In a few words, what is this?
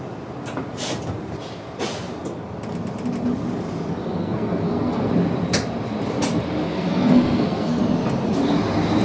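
bus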